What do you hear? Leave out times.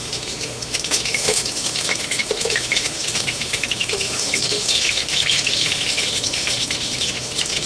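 Hot oil sizzling and crackling in a nonstick frying pan as tuna-egg patties fry.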